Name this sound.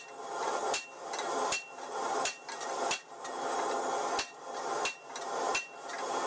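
hammer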